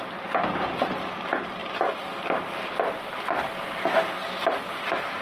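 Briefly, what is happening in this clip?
Chicken mince sizzling in hot oil and onion masala in a non-stick pot as a slotted spatula stirs it, scraping and knocking against the pot.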